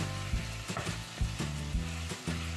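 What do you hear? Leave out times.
Sliced onions and tomatoes sizzling in oil and ghee in a pressure cooker pan, stirred and scraped with a wooden spoon, with frequent sharp clicks of the spoon against the pot.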